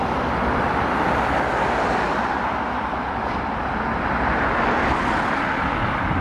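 Road traffic passing close by: a van and then cars go past, their tyres and engines making a steady rushing noise that swells a little as each one passes.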